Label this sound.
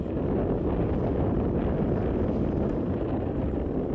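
wind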